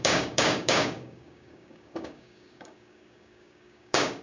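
Hammer striking a steel punch to knock the mainspring out of an FIE E15 .22 revolver frame: three sharp metallic blows in quick succession in the first second, two light taps, then two more blows near the end.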